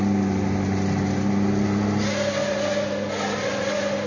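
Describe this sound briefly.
McLaren P1's twin-turbo V8 running.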